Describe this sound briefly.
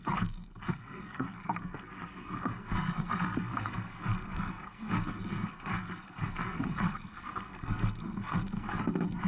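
Small Optimist sailing dinghy underway in choppy water: water slapping and splashing against the hull, with frequent irregular knocks and wind noise.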